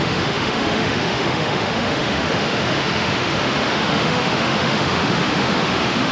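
Steady rushing of a muddy river in flood, running high and fast after heavy rain.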